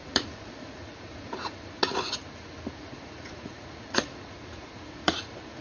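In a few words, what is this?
spoon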